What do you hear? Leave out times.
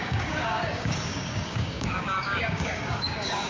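Indoor basketball game sound in a large, echoing gym: overlapping voices of players and spectators, with a basketball bouncing on the hardwood court.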